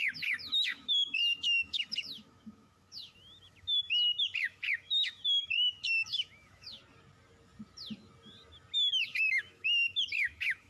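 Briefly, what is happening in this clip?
Oriental magpie-robin singing.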